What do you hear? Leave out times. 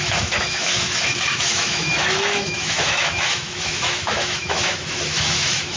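Gloved hands pulling and folding strands of soan papdi (patisa) sugar-and-flour mass on a plastic sheet: irregular rustling and soft slaps over a steady low hum.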